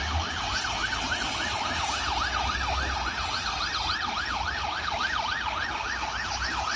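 A siren, its pitch sweeping up and down about four times a second, over a low rumble.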